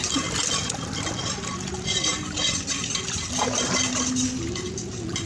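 Water dripping and splashing off a nylon gill net as it is hauled hand over hand out of a lake into a wooden boat.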